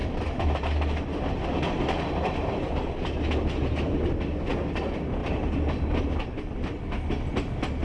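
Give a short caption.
Passenger train running along the track, heard from beside the moving carriage: a steady low rumble with a constant rapid clatter of wheels over the rails.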